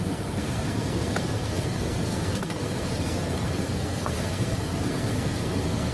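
Steady low running noise of a CF-200 circle feeder discharging broken corn, with a few faint clicks.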